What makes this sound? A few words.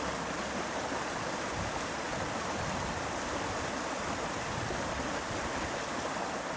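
river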